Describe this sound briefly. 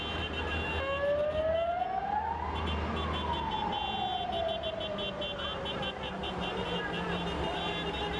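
Many vehicle horns honking over and over in a slow-moving convoy.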